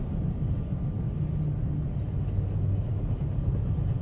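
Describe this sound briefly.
Freight train moving: a steady, loud low rumble.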